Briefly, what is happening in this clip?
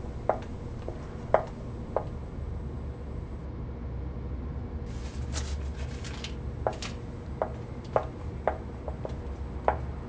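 Footsteps of heeled shoes on a hard floor.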